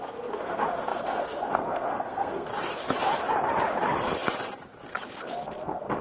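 Rocky Mountain Underground North Shore 114 skis sliding and turning through deep powder snow: a steady hiss that swells and fades with the turns, dipping about four and a half seconds in, with a few sharp clicks in the middle.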